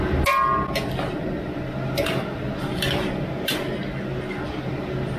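A metal ladle knocks and scrapes against a large metal wok as a glass noodle salad is tossed, with one ringing clang about half a second in, then a few lighter knocks. A steady low hum runs underneath.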